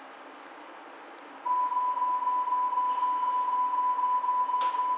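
Door-closing warning tone of a Hamburg Hochbahn DT3-E U-Bahn car: a loud, steady beep at one pitch that comes on suddenly about one and a half seconds in. It sounds over a steady background hum, with a short click near the end.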